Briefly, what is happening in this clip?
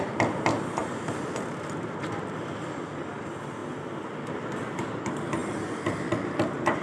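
Small hammer tapping wall plugs into drilled holes in a wall.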